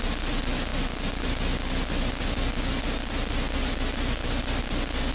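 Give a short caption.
Steady static hiss with a fine, even crackle over a low hum: an open audio channel carrying no voice, level throughout.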